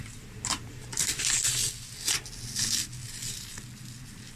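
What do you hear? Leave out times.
A plastic card rubbed briskly back and forth over clear vinyl transfer tape on a varnished wooden board, pressing the letters down.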